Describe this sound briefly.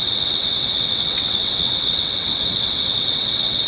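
Crickets trilling in a steady, high-pitched chorus.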